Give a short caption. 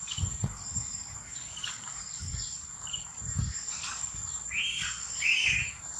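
Forest ambience: a steady high-pitched insect drone.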